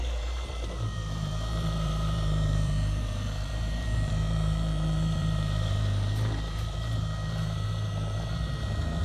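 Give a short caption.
Wen electric car polisher running with its foam pad on the paint, a steady motor drone with a constant high whine.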